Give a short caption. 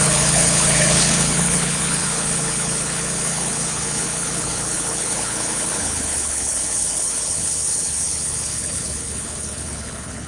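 Portable band sawmill's gas engine running steadily.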